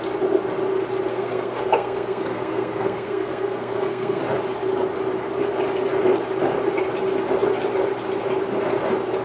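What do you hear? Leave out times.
Belt-driven motorized No. 32 meat grinder running steadily, an even motor hum as it grinds cubes of pork, with a few faint clicks scattered through.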